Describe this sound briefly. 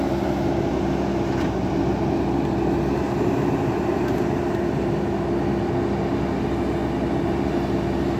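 JCB backhoe loader's diesel engine running steadily with a constant hum while the backhoe arm digs in mud.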